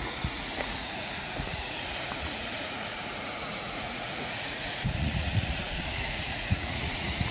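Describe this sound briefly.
Waterfall rushing: a steady hiss of falling water.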